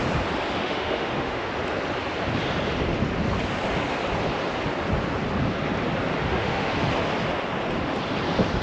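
Sea washing against the hull of a drifting boat, with wind on the microphone: a steady rushing noise with no engine note.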